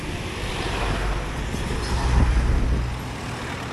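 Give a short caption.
Street traffic.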